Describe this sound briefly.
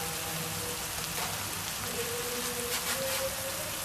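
Eggs and chopped peppers frying in a pan.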